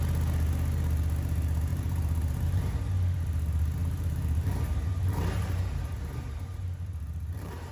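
Honda Transalp 750's parallel-twin engine running through an Akrapovic titanium and stainless-steel slip-on silencer. It idles steadily with a few short throttle blips and fades out near the end.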